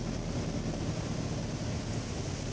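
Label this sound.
truck engine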